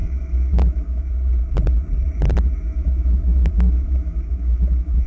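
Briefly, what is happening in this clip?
Wind buffeting the microphone of a camera mounted on a moving racing bicycle: a steady low rumble, with irregular sharp clicks and knocks from the bike and its mount jolting over the road.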